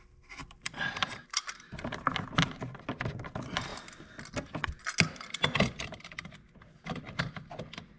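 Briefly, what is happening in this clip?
A flat screwdriver and fingers working a rubber coolant hose off its plastic fitting: an irregular run of small clicks, taps and scrapes as the hose is pried and twisted loose.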